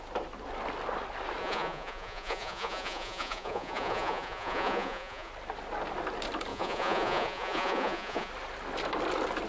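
Oars of a rowing eight dipping and splashing in the river as the crew rows past, the water noise swelling and fading with each stroke, with a few light knocks.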